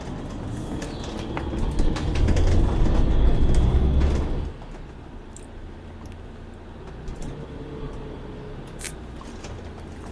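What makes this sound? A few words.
camper van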